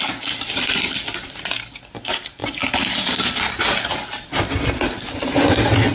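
Blue painter's tape being peeled off a painted wooden lantern base and handled: a string of irregular crackles and small clicks.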